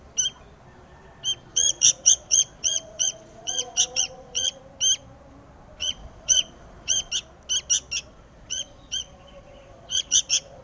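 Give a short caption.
Sooty-headed bulbul fledgling begging to be fed.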